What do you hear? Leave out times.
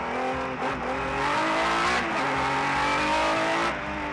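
Rallycross race car's engine heard from inside the cockpit, driven hard round a circuit: it revs up in pitch, drops sharply at each gearchange, and climbs again, many times over.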